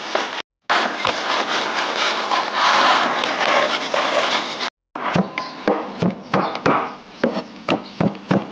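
A wooden rolling pin rolling dough on a floured board makes a steady rubbing sound. About four and a half seconds in, a cleaver starts chopping green onions on a wooden board, a run of sharp knocks at about two or three chops a second.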